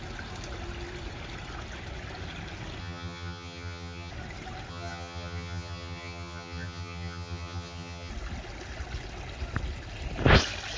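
Water trickling steadily in a small fish pond with its pumps and skimmer running. About ten and a half seconds in there is a brief loud whoosh, followed by low rumbling.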